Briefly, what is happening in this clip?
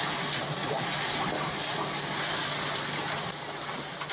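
Steady rush of water circulating in a koi pond, over a low steady hum, with a few brief clicks.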